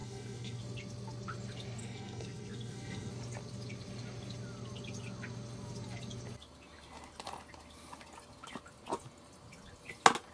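Maltese puppy lapping water from a steel bowl: a run of small, irregular wet clicks over a steady low hum. A single sharp knock comes near the end.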